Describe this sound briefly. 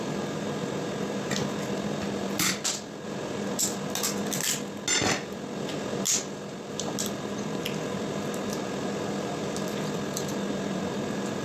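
Crab shell being cracked and picked apart by hand.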